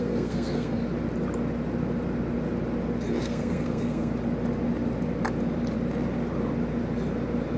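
A steady low machine hum with a constant tone runs through, and a few faint clicks and mouth sounds come from someone eating chicken wings with a fork.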